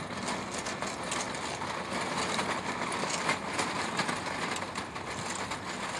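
Steady mechanical-sounding noise with many small clicks and rattles through it.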